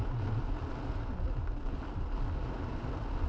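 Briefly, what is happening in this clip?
A car driving on a wet road in heavy rain, heard from inside the cabin: a steady low rumble of engine and tyres with an even hiss over it, and a few brief faint clicks.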